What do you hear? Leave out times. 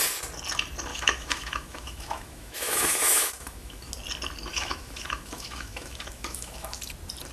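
Close-miked eating: wet chewing with many small mouth clicks as beef rib meat is chewed.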